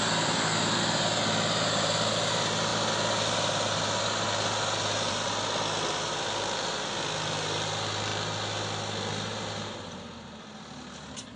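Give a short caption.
Ford 3610 tractor's three-cylinder diesel engine running steadily at high throttle while pulling a loaded trolley of about six tons out of a field.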